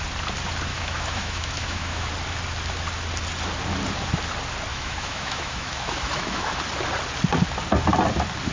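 Light rain pattering on a river's surface, with paddle splashes from a wooden canoe. About three-quarters of the way through comes a handful of sharp knocks.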